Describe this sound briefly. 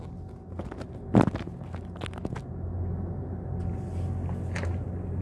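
Scattered crunches and clicks on gravel, like shifting weight and handling near the ground.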